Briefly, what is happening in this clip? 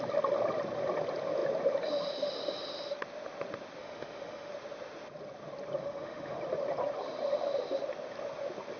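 Scuba diver's regulator heard underwater.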